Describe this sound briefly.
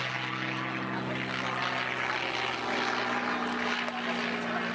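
North American P-51D Mustang's Packard Merlin V-12 engine and propeller running hard while the fighter flies aerobatics overhead. The engine note shifts in pitch as the aircraft passes and manoeuvres.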